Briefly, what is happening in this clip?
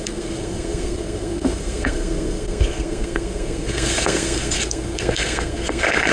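Close-miked fingernail taps and clicks on food packaging.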